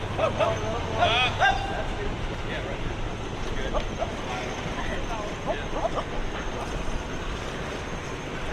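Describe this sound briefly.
Scattered distant voices of several people calling out and talking, over steady outdoor wind and water noise.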